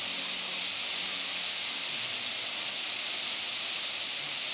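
Steady rushing roar of a tall waterfall pouring into a pool, which cuts off suddenly near the end.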